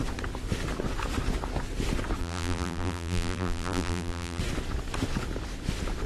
walks with a parabolic ... horse and rider following from distance then eventually catching up ... bird calls ... blue tit ... yellowhammer ... collared dove ... tree sparrow ... background noise ... footfalls ... recordist ... all sorts ...
England, United Kingdom, 30 December